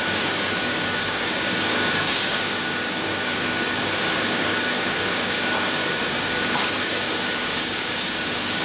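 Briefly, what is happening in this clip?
Pneumatic valve grinder for a MAN B&W exhaust valve running on compressed air: a steady air hiss with a faint steady whine.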